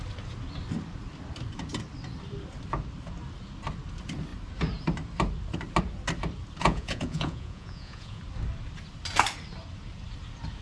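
Light metal clicks and knocks from a band-type oil filter wrench and the spin-on oil filter as the filter is loosened on an air-cooled Porsche 911SC engine, a quick run of them in the middle, then one louder clatter near the end.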